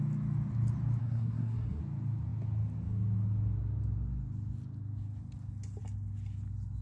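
A low, steady rumble, loudest in the first half, with Belgian Malinois puppies' scattered pattering and clicking and a few small squeaks in the second half.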